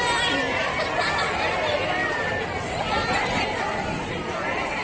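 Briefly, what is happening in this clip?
A group of young women chattering and calling out over one another, many voices at once.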